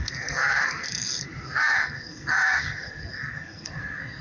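A crow cawing repeatedly: four short calls less than a second apart, then a pause.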